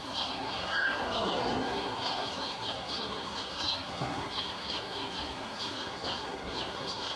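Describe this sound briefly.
Birds chirping.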